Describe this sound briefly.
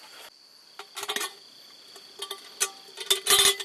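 Clinking and clattering of a stainless steel kettle being handled.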